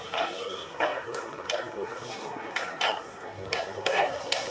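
Steel spoon stirring cashews frying in a small iron kadai: irregular clinks and scrapes of metal against the pan, over a steady hum.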